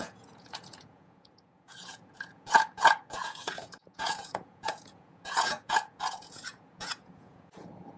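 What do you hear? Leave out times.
A spoon scraping and clinking against a bowl in a string of short strokes as roasted-peanut salad is scooped out into a serving dish.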